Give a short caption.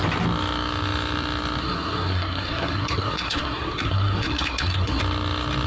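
A small motor runs with a steady hum of several fixed tones, with scattered clicks and knocks from a cable and a plastic cover plate being handled at a mini-split outdoor unit.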